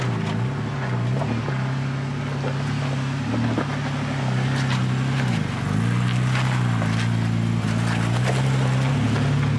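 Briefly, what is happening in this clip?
Four-wheel-drive engine running under load as the vehicle drives a dirt track, its note rising and falling with the revs.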